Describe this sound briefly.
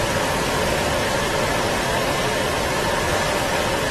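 Steady background hiss of room tone, with no distinct sound standing out.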